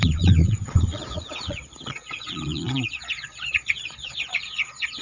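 A flock of chickens: chicks peeping constantly in short falling chirps, with hens clucking. A burst of low noise comes in the first second.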